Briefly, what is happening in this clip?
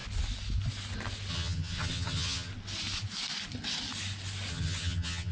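Tyre-shine applicator rubbing over a motorbike's knobbly tyre, making a soft scrubbing noise that comes in repeated strokes, with a couple of dull knocks.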